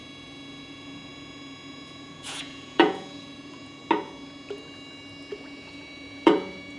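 Hot axe head quenched in a steel water trough: a brief splash about two seconds in, then three sharp knocks as the steel meets the trough, with a few lighter taps between.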